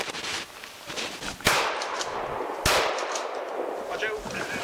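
Two gunshots about a second apart, each a sharp crack followed by about a second of report echoing through the woods.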